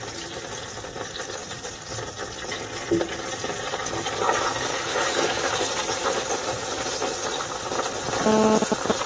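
Pieces of fresh pike sizzling in vegetable oil in a hot frying pan on a wood stove, a steady frying hiss that grows a little louder midway. A steady pitched hum comes in near the end.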